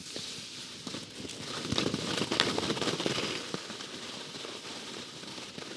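Skis scraping and chattering over hard, tracked snow, a rough crackle of many small clicks that grows louder about one and a half seconds in and eases off after about four.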